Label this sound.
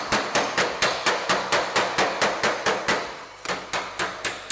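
hammer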